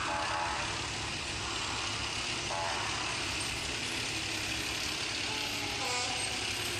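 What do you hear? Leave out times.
Fire truck sirens sound over the steady running of truck engines.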